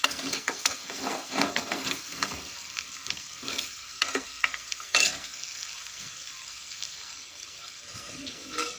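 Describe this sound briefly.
Mutton sizzling as it fries with spices in an aluminium pressure cooker, stirred with a steel ladle that scrapes and clinks against the pot again and again.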